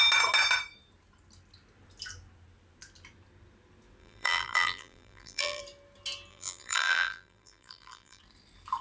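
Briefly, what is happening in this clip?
Stainless steel ladle clinking and scraping against a steel bowl and a mesh tea strainer, with small drips as juice runs through the strainer into a glass. The clinks ring briefly.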